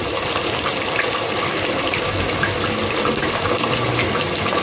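Churros deep-frying in a pot of hot oil: a faint, steady sizzle with fine crackling.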